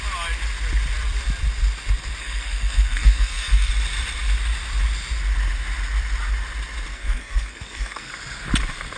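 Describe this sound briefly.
Skis sliding down packed snow.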